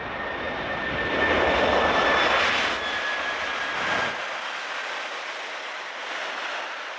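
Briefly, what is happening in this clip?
Jet engines of a TAP Air Portugal Airbus A330 spooling up on its landing roll on a snowy runway.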